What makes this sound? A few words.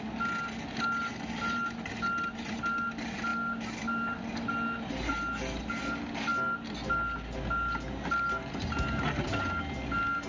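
excavator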